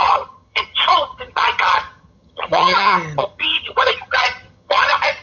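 A person talking continuously in short phrases, with one drawn-out exclamation that rises and falls in pitch about two and a half seconds in.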